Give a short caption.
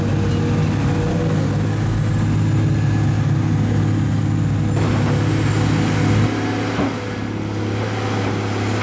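Caterpillar 345B L Series II excavator's diesel engine running steadily under working load while digging silt from a pond, with a faint high whine that rises and falls.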